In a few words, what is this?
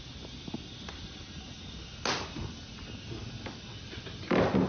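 knock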